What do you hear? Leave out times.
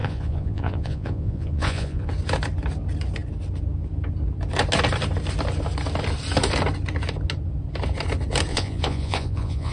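Origami paper rustling and crinkling as it is folded and creased by hand.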